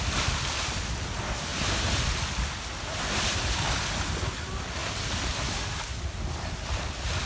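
Wind buffeting the microphone over the rush and splash of sea water along a sailboat's hull under way. The hiss of the water swells and eases every second or so.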